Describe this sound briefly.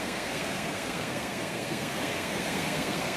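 Small sea waves breaking and washing up a sandy beach.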